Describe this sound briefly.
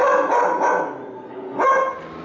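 Dog barking.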